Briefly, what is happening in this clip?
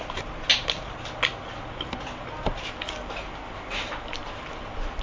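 A person chewing a mouthful of gado-gado, with scattered small wet clicks and smacks from the mouth.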